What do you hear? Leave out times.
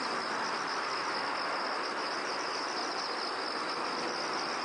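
Crickets trilling steadily in a continuous high chorus, over a soft even hiss.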